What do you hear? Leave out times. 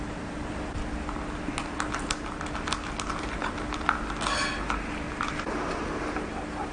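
Light clinks and scrapes of a thin paintbrush tapping and stirring in a small metal jar lid.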